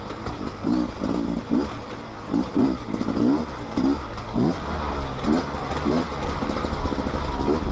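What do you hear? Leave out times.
Beta 300 RR's single-cylinder two-stroke engine revving up and down as the throttle is rolled on and off while riding, in repeated short bursts.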